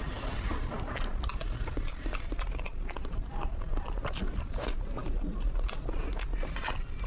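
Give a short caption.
Close-miked eating sounds: many sharp, irregular wet clicks and smacks of a mouth eating a soft chocolate mousse dessert, over a steady low hum.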